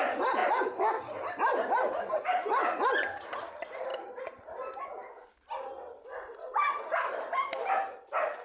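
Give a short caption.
Dogs in a playing pack barking in quick, overlapping volleys. The barking comes in two long busy stretches.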